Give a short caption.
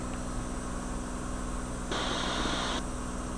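Steady in-flight cabin drone of a Cirrus SR20's engine and propeller: an even low hum under hiss.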